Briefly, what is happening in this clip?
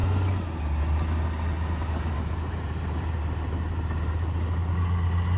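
Heavy diesel vehicle engine running with a steady low drone.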